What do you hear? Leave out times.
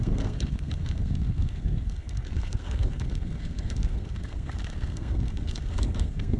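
Wind buffeting the microphone during an e-bike ride on a dirt trail: a steady low rumble, with scattered small clicks and rattles from the bike over rough ground.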